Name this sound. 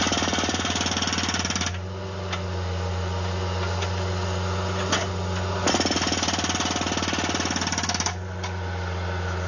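hydraulic breaker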